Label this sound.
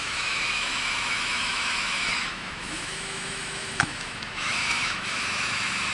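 toy motor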